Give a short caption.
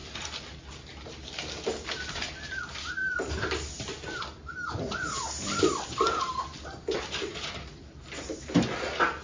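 Bullmastiff puppies at play.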